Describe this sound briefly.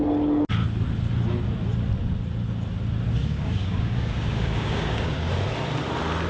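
High-performance cars, a BMW M5 F90 and a Porsche 911 Turbo S, accelerating hard. The engine pitch climbs repeatedly and drops back at each gear change, with a steady engine note before and after the run.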